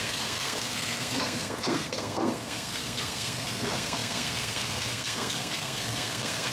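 Fried rice sizzling in a wok over a high gas flame as a steady hiss. The ladle stirring and scraping against the wok can be heard a few times.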